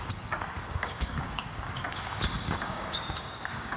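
Table tennis rally: the ball clicking sharply and irregularly off the bats and the table, with more ball clicks from rallies at other tables in the hall.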